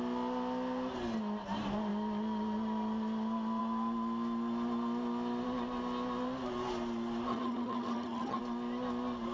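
Citroën AX GTI rally car's 1.4-litre four-cylinder engine heard from inside the stripped cabin, running hard at high revs. The pitch dips briefly about a second in, holds nearly steady, then falls near the end as the throttle comes off.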